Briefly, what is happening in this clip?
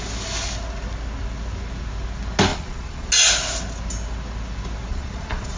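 A plastic cup scooping dry rice from a plastic storage bin and tipping it into a stainless steel pot.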